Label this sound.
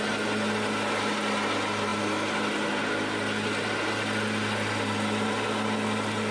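lawn mower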